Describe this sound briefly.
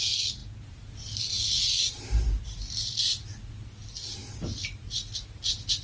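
Straight razor strokes on a lathered neck: a series of short, faint scraping rasps as the edge cuts through the stubble.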